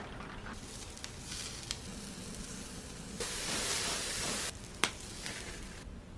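Chicken skewers sizzling as they cook, with a louder burst of hissing about halfway through and a single sharp click just after it.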